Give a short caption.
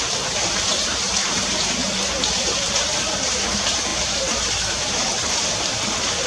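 Steady, high-pitched outdoor background hiss with a couple of faint sharp ticks.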